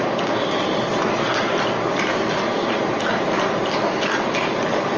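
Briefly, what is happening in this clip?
Small dog lapping tea.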